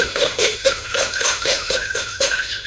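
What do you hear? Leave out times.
Blended carrot juice trickling and dripping through a strainer into a plastic jug.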